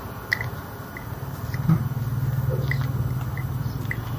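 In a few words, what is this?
footsteps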